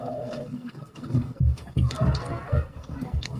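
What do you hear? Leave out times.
Fingers mixing and pressing rice on a plate.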